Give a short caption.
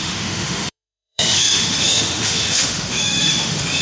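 Repeated short, high-pitched chirping calls from small animals over a steady low background.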